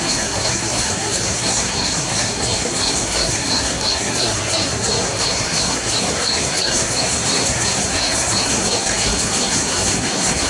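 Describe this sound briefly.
Rapier looms, Shiva DR II weaving machines among them, running together at speed: a loud, continuous mechanical clatter with a rapid, even high-pitched ticking beat from their repeating weaving cycles.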